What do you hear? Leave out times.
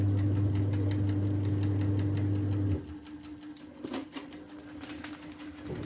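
Small electric fans with lopsided blades spinning and wobbling.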